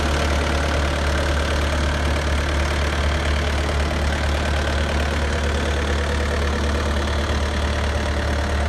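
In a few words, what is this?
diesel engine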